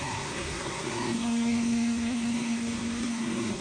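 Mini rice mill plant machinery running: a steady mechanical hum over an even hiss, with paddy grain churning inside the machine. The hum swells slightly about a second in and holds.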